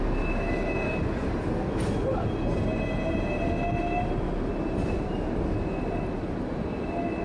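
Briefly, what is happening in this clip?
Hong Kong double-decker electric tram running on its street rails, heard from on board.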